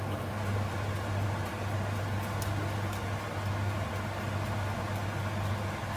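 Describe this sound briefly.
A steady low machine hum runs without change.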